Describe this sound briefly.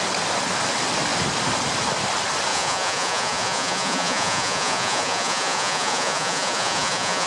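Steady rushing of running stream water.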